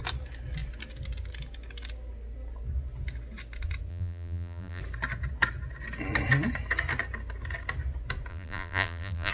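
Small, irregular clicks and taps of a precision screwdriver, tiny screws and the metal SSD mounting bracket being handled and fitted into an opened laptop, over a steady low hum.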